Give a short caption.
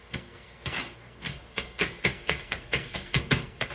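Kitchen knife chopping on a plastic cutting board.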